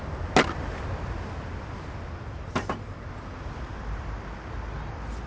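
Steady low rumble of city street traffic, with two sharp clicks: a loud one just under half a second in and a softer one about two and a half seconds in.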